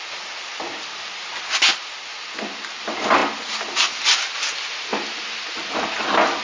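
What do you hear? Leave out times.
Irregular metal clanks and clinks as the steel pin, bracket and bar of a tractor's 174 planter runner mounting are worked loose with hand tools.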